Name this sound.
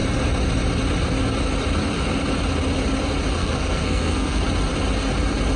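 diesel locomotive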